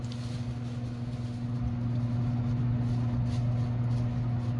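Burger patty and egg patties frying on a flat-top griddle, with light sizzling over a steady low mechanical hum that gets slightly louder about two seconds in.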